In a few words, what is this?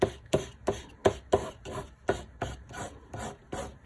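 crayon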